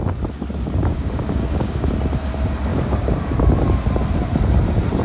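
Diesel locomotive engine running with a deep rumble as it moves slowly past at close range, with wind buffeting the microphone.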